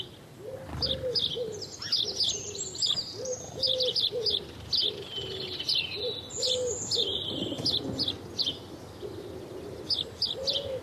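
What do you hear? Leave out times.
House sparrows chirping without a break, many short overlapping chirps. Beneath them run low, wavering cooing calls.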